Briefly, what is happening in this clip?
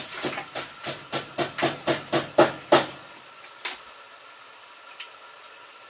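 Metal utensils worked against a cooking pot on the stove: several bursts of quick, rhythmic scraping and clinking strokes.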